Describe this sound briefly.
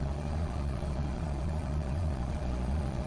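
1931 Ford Model A's four-cylinder engine running steadily while driving, with road noise, heard from inside the cabin.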